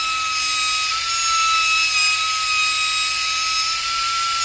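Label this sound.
trim router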